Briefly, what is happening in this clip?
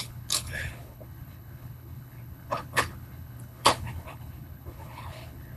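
Scattered light clicks and knocks of die-cast Hot Wheels Monster Jam toy trucks being handled and picked up off a carpet, with a low steady hum underneath.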